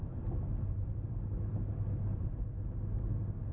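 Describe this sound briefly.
Car in motion: steady drone of engine and tyre noise, strongest in the low range, with no sharp events.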